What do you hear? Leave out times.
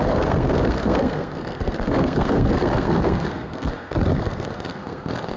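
Ground-level firecracker barrage going off in a rapid, unbroken stream of cracks and bangs.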